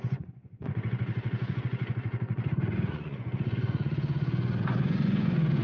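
Bajaj Dominar 400's single-cylinder engine running at low speed with an even thumping beat. It drops out briefly about half a second in, then comes back louder and steadier in the second half.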